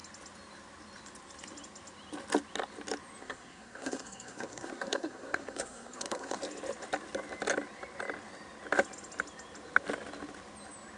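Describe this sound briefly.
Owl shifting about in a wooden nest box.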